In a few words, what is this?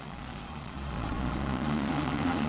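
backhoe loader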